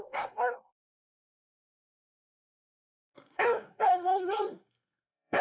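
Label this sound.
dog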